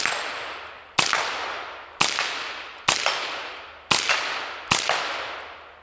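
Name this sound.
rifle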